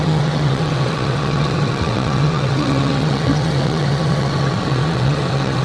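Steady low hum of a machine or appliance, unchanging throughout.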